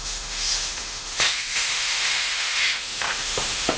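Air hissing out of a bicycle inner tube through its open valve as the valve core is unscrewed: the tube is being let down. There are a few light clicks along the way.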